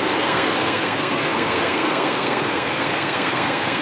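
Heavy storm rain pouring down, a steady dense hiss of water.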